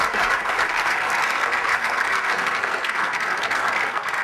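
Audience and panel applauding: many hands clapping in a steady, dense patter.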